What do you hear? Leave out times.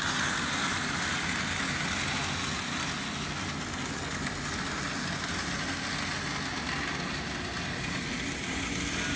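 N scale model train running along the layout track: a steady whir of the locomotive's small motor and its wheels on the rails.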